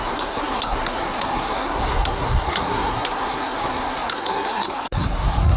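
Steady rushing of a river flowing over stones, with scattered sharp clicks. It breaks off abruptly about four and a half seconds in, and a low rumble comes in after.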